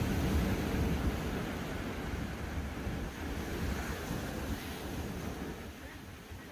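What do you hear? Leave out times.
Ocean surf breaking against rocks and washing up the sand in a continuous wash.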